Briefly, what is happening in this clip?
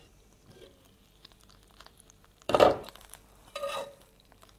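A metal spatula and hands knocking and clinking against a nonstick frying pan and a plate while fluffy pancakes are turned and lifted out: about eight separate clinks and knocks.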